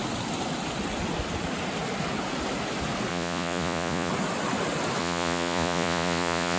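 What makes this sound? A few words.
river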